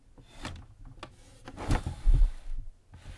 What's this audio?
Sound effects > Objects / House appliances
Wooden Drawer 04
drawer, open, wooden